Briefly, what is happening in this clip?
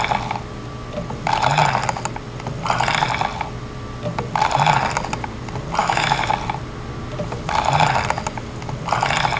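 Rotary selector switch of a Keysight U1231A multimeter being turned back and forth by a cycling rig.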